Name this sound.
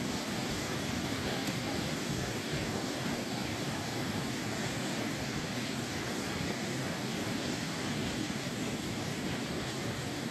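stream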